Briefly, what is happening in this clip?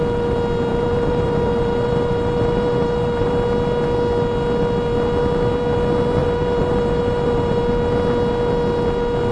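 Brushless electric motor and pusher propeller of a Flite Test Versa Wing flying wing, heard from its onboard camera: a steady whine over a rush of air.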